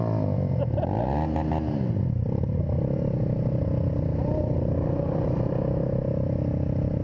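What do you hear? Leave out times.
Small motorcycle engines running as two bikes ride alongside each other.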